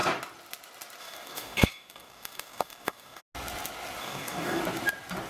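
Wet, freshly rinsed quinoa sizzling and crackling in hot vegetable oil in a stainless steel pot, the water on the grains spitting in the oil. A sharp metal knock about one and a half seconds in and two lighter clicks soon after, then the sound cuts out for a moment before the sizzling goes on more steadily.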